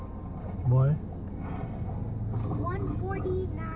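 Steady low hum of an idling car, heard from inside the cabin, with short bits of voice over it about a second in and again near the end.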